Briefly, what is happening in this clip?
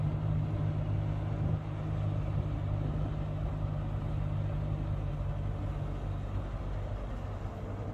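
Heavy diesel engines of an excavator and dump truck running steadily.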